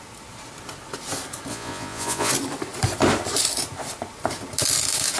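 Small metallic clicks and clinks of tiny screws and the aluminium bottom case of a MacBook Air being handled on a table, with one sharper knock a little past halfway and a brushing scrape near the end as the laptop is moved.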